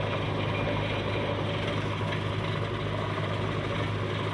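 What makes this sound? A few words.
truck engine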